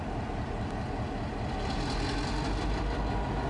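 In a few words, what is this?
diesel locomotive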